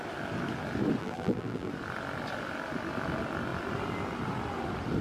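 Distant propeller airliner on its landing approach, a faint steady drone, with wind gusting and thumping on the microphone; the loudest bumps come just before one and a half seconds in and near the end.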